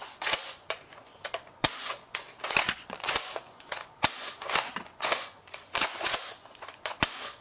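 Double Eagle M56C spring airsoft shotgun being pumped and fired over and over, a quick run of sharp plastic-and-spring clacks about two a second; very loud.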